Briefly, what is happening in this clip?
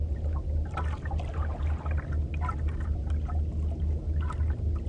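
Water slapping and gurgling irregularly against the hull of a small banca, over a steady low rumble.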